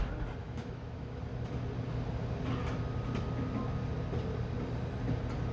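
Steady drone of a commercial kitchen exhaust hood fan with a low hum. A sharp knock comes just after the start, followed by a few light clicks.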